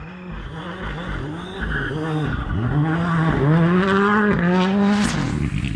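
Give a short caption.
Rally car engine revving hard on a gravel stage as it approaches and slides past, the revs climbing and dropping again and again with gear changes and throttle lifts.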